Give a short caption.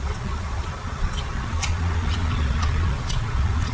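Close eating sounds: a person chewing boiled banana and dried fish.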